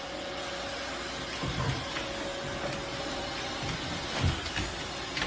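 Robot vacuum cleaner running steadily with a hissing whir. From about two seconds in, a string of dull thumps and a few clicks as a puppy paws at it on a wooden floor.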